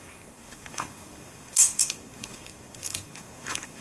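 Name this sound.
clicks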